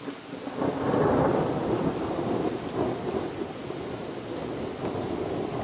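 A roll of thunder: the rumble builds from about half a second in, is loudest just after a second, then slowly fades without dying out.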